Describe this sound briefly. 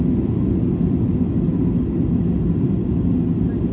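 Steady cabin noise of a Boeing 737-800 in flight, heard from a seat over the wing: the CFM56 engines and the airflow as an even low rumble.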